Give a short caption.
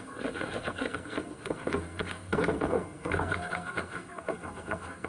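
Bristles of a small plastic brush scrubbing over a computer motherboard's components, a run of quick, irregular scratching strokes.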